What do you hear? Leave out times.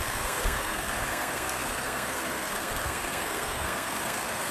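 Heavy rain pouring onto a street, a steady hiss.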